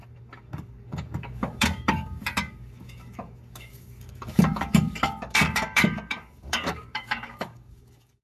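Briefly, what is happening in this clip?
Irregular metallic clinks and clatter of steel camber-adjusting bolts, washers and hand tools as the bolts are slid through the lower control arm bushings, over a steady low hum.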